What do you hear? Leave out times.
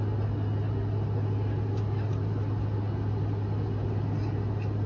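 Airplane cabin noise in flight: the engines' steady, unbroken drone with a strong low hum under a wash of air noise.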